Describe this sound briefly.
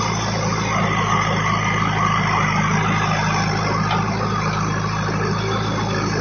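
Diesel engine of a JCB backhoe loader running steadily as its backhoe digs earth out of a truck bed. A few sharp knocks stand out.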